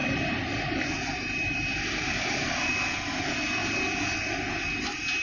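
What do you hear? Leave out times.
GKS-14 bag heat sealing machine and its conveyor running: a steady mechanical rush with a thin, constant high whine over it as a filled woven sack is carried through the sealer.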